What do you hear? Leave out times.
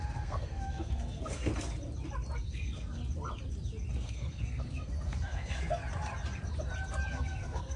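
A mixed farmyard flock of domestic chickens and Muscovy ducks calling.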